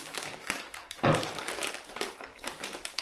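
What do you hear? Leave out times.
Crinkly plastic biscuit wrappers being handled and torn open, a dense run of irregular crackles and small clicks.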